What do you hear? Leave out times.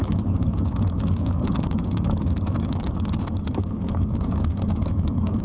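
Steady low rumble of wind buffeting the microphone and mountain bike tyres rolling over a gravel dirt road.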